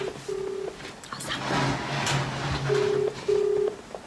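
Telephone ringback tone heard through the phone's speaker in a double-ring pattern: two short beeps, a pause of about two seconds, then two more beeps near the end. The call is ringing and has not yet been answered. Between the pairs there is a rustling noise with a low hum.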